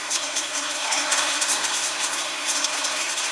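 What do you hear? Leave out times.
Ballpoint pen scratching across paper on a clipboard as words are handwritten in quick irregular strokes, over a steady low electrical hum.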